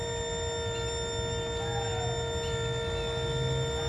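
Bajaj Pulsar RS 200's electric fuel pump motor running with a steady high whine, fed directly through a jumper wire that bypasses its relay, with the ignition on. The pump runs when wired direct, which the mechanic takes to mean the relay or wiring could be at fault.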